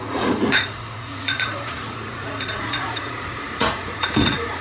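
Crockery and cutlery clinking: a handful of separate sharp knocks and chinks of cups and spoons on a kitchen counter, over a low steady hum that stops about three and a half seconds in.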